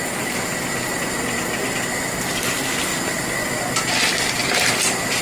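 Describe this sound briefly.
A nylon ladle taps against stainless steel cookware as soaked hulled wheat is spooned into a pot of simmering chicken broth.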